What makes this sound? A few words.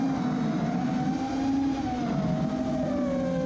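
quadcopter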